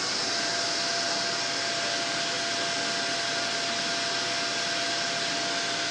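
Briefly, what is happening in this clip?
Vacuum cleaner motor running with a steady whine over the rush of air.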